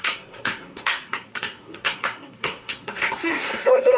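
Hands patting and slapping a dog's belly like a drum: a quick string of sharp slaps, about three a second.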